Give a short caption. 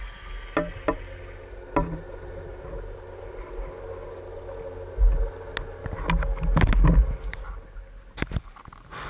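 Underwater sound picked up by a speargun-mounted camera.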